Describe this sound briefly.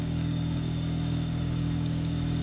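A steady low hum made of several even tones held together, with a faint hiss above it. There is no speech; it is the background hum of the room or recording setup.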